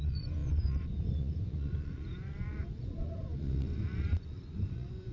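Cattle mooing, two drawn-out calls about one and a half and three and a half seconds in, over a loud low rumble that runs throughout, with a few faint bird chirps near the start.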